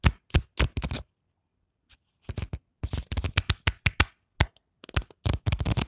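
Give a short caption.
Pages of a thick book riffled at the corner with the thumb: a rapid fluttering patter of paper flicks.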